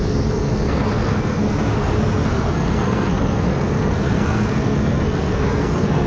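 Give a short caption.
Supercharged three-cylinder Rotax engine of a Sea-Doo RXP-X 300 jet ski running under way, with water and wind rushing past.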